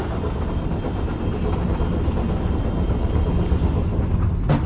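Sailing yacht's inboard diesel engine running steadily under way, a low rumble that grows slightly louder, with one sharp click near the end.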